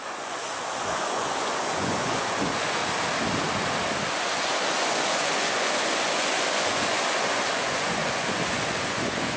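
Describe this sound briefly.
Surf breaking on the beach in slow swells that rise and fall, with wind gusting on the microphone.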